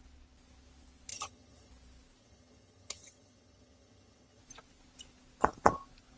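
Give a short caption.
Small steel open-end wrenches clicking against small nuts as the nuts on a wire lead are turned: a handful of sharp metallic clicks.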